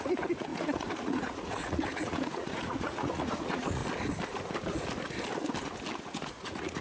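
Tennessee Walking Horse's hooves splashing and clattering through a shallow, rocky stream at a quick gait: a steady, dense run of splashes and knocks.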